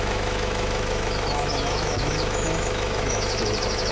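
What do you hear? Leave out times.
Car engine running slowly with a steady hum as the vehicle creeps along.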